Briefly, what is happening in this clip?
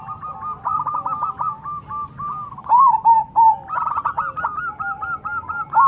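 Zebra doves (perkutut) singing, several birds answering one another with repeated, overlapping trilled cooing phrases, with faint high chirps in between.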